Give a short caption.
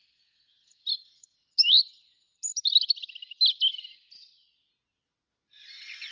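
European robin singing.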